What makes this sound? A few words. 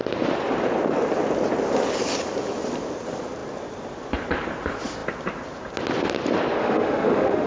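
fireworks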